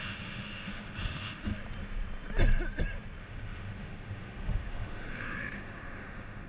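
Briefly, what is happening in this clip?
Wind buffeting the microphone of a helmet camera on a bicycle riding along a paved highway, a steady rushing noise that rises and falls in gusts, with a few knocks.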